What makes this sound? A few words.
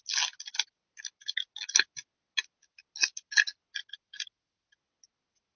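trading cards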